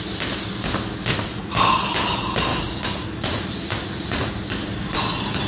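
Boxing gloves punching a leather heavy bag in a steady rhythm, about two to three thuds a second. Between the thuds, breath hisses through the mouth, each breath drawn in or blown out over about four punches.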